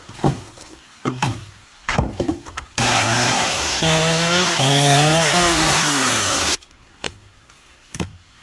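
Two-stroke gas chainsaw running at full throttle and bucking a pine log for nearly four seconds. Its engine pitch sags under the load of the cut and recovers, and the sound cuts off suddenly. Before and after, there are scattered knocks of wood being handled.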